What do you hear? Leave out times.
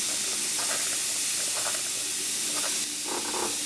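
Jensen #50 electrically heated model steam engine running under steam, with a steady hiss of steam; it runs smooth and quiet.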